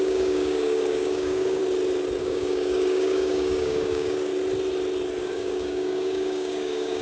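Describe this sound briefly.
Heng Long 1/16 RC Panzer IV F-2 tank driving through sand: a steady engine drone from its onboard sound unit, mixed with the whine of its drive motors and steel gearbox.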